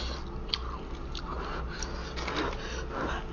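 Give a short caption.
Close chewing and the wet tearing of a braised whole chicken pulled apart by hand, with scattered short crackles, over a low steady hum.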